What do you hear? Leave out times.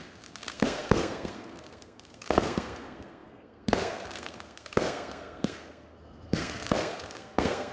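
Aerial fireworks firing in quick, uneven succession.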